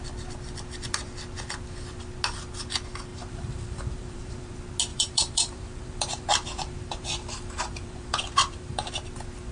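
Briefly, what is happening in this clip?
Small metal spatula scraping pressed eyeshadow out of a plastic palette's pans, breaking the powder into crumbs, with sharp clicks, often in quick pairs or threes, as the tool knocks against the palette.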